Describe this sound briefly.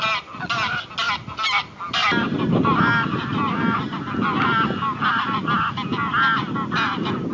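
A flock of greylag geese honking, many faint overlapping calls in a steady chorus.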